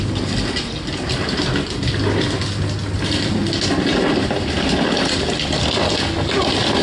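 A cloth rubbing over a car's painted body panel: irregular swishing strokes that grow louder about four seconds in, as the paint is wiped after hardened tree sap has been scraped off.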